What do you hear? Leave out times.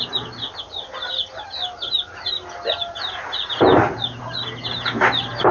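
A brood of young chicks peeping continuously, short high rapid peeps.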